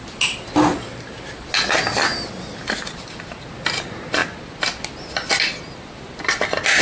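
Small, scattered plastic clicks and taps as an AA battery is handled and fitted into the battery compartment of a Logitech B170 wireless mouse, with a quick cluster of clicks near the end.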